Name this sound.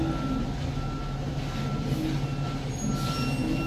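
reversing alarm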